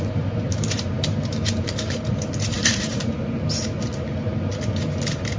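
Irregular soft clicks and scrapes as thick chocolate cake batter is poured from a mixing bowl into a paper-lined loaf pan, the loudest a little before halfway. A steady low hum sits underneath.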